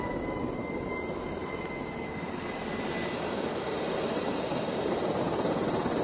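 Helicopter noise: a steady rush of rotor and engine sound with a fast rotor chop, growing slightly louder toward the end.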